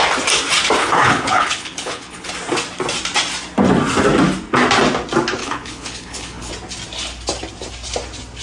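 Two Belgian Malinois moving about on a hardwood floor, their claws clicking, with louder bursts of dog sound about half a second in and, loudest, about three and a half seconds in.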